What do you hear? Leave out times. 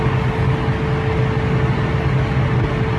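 Steady mechanical hum of kitchen equipment by a stovetop: a low drone with a thin steady whine above it, unchanging throughout.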